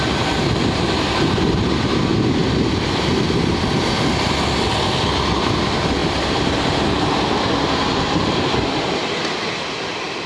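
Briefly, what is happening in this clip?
Seven-car JNR KiHa 40-series diesel multiple unit (KiHa 40 and KiHa 47 railcars) pulling away from a station and rolling past. The diesel engines run under power, mixed with the rumble of wheels on the rails.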